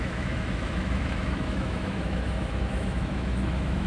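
Steady engine hum and road noise heard from inside a vehicle's cabin while it moves slowly in traffic.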